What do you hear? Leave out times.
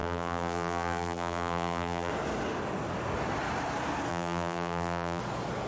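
Steady motorway traffic noise: tyres hissing on a wet road as cars and a fire engine pass, the sound swelling and easing as vehicles go by.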